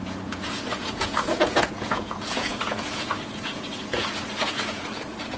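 Stiff paper and cardstock being handled: an accordion-folded paper hinge rustling and crinkling in a run of short crackles as it is pressed and creased onto a kraft card, loudest about a half to two and a half seconds in.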